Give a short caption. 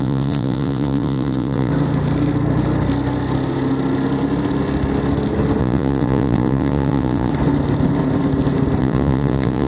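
Arctic Cat Wildcat 1000 side-by-side's big V-twin engine running under way, a steady low rumble whose pitch rises and falls a little as the throttle changes.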